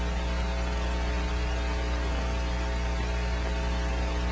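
Steady electrical hum with an even hiss on an old soundtrack, with no other sound.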